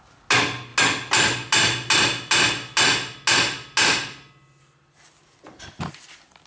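Steel ball-peen hammer striking a steel square-tube frame rail joint on a race car chassis: about nine quick blows at two to three a second, each with a short metallic ring, tapping the fitted piece down into place. A few fainter knocks follow near the end.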